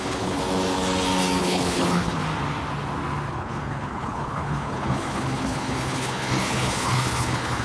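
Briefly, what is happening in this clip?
Steady traffic on a multi-lane road, with cars passing one after another.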